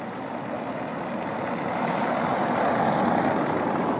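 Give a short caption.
A car passing close by on a cobblestone road.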